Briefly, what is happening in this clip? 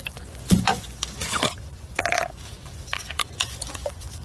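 Small fish being cleaned by hand in a wet enamel basin: wet squelching and scraping of fingers on the fish.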